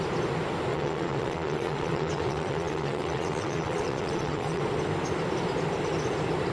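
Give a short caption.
Distant roar of Iguazu Falls: a steady, even rush of falling water, with faint high chirps over it.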